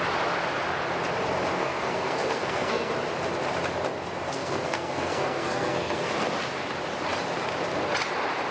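Kiesel KMC 600 high-reach demolition excavator on a Hitachi 470 base, its diesel running steadily while the demolition tool crushes the brick and concrete wall, with a continuous crackle and clatter of breaking and falling masonry.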